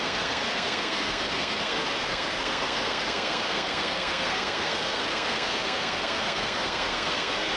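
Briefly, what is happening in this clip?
Water of a cascading waterfall rushing steadily over rocks, an even rush with no change.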